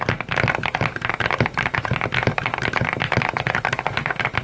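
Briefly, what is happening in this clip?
Fast, continuous typing on a compact purple mechanical keyboard, a dense stream of key clicks.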